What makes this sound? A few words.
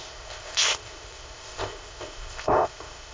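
duct tape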